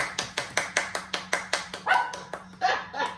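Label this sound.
clapping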